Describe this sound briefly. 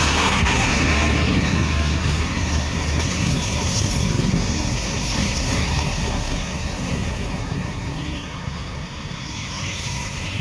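Street ambience with a steady low motor rumble.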